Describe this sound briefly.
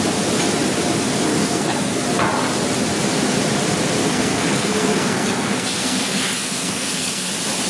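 Steady rushing noise of a fast-food kitchen: ventilation and griddle running.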